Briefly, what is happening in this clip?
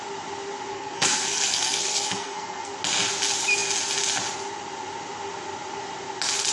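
Electric arc welding.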